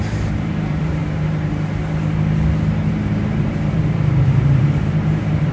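A steady low mechanical hum over a faint hiss, with a brief faint rustle about half a second in.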